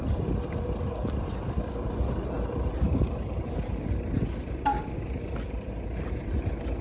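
Boat engine running steadily: a low rumble with a faint, steady hum above it.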